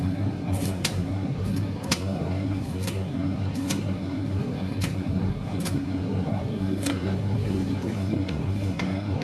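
Kitchen scissors snipping green beans into small pieces, a crisp snip about once a second, over a steady low hum.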